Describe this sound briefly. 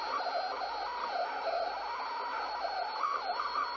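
AM radio static being tuned.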